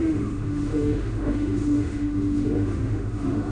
wien x - steirerhof
steirerhof, senefeldergasse 25, 1100 wien
Wien, Austria, 15 February, 21:20